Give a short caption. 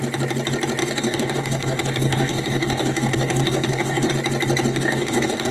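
Mini hot-air Stirling engine, heated by an alcohol burner, running with a fast, even mechanical clatter.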